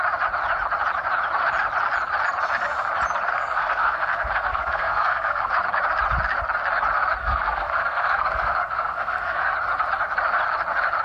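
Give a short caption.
A dense breeding chorus of many frogs calling at once, their overlapping mating calls merging into a steady, unbroken din.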